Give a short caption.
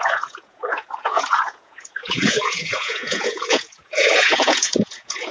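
Sea water sloshing and splashing against the hull of an outrigger fishing boat, in uneven bursts with short lulls between them.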